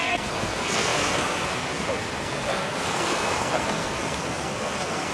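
Surf washing on a beach, with wind blowing on the microphone as a steady rushing noise. A voice is heard briefly at the very start.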